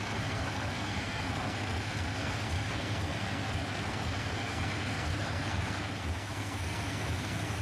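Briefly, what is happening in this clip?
Log band sawmill running steadily: a constant machine hum with held tones and a high whine.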